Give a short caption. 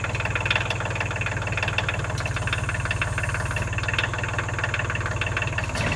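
Compact tractor's engine running steadily as its front-end loader lifts and sets down a heavy log.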